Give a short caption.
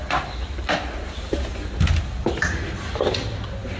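Footsteps on stone steps and a tiled floor while a wooden front door is opened and walked through, giving a string of separate clicks and knocks from the steps, handle and latch.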